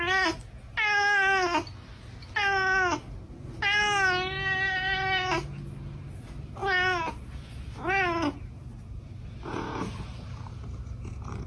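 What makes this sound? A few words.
cat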